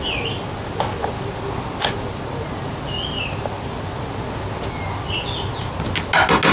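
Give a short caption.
Small hard clicks and taps of a screwdriver and plastic parts as the terminal box cover comes off a sandwich toaster's base.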